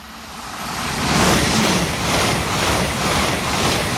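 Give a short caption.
Hitachi Class 801 Azuma electric train approaching and passing close by at speed.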